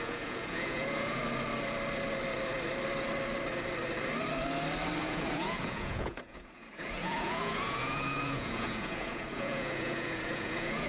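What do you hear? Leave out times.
Traxxas E-Maxx electric RC monster truck's motor and gear drivetrain whining, its pitch rising and falling again and again with the throttle.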